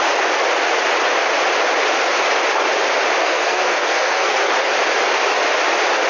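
Muddy flash-flood torrent rushing in a steady, unbroken noise of churning water.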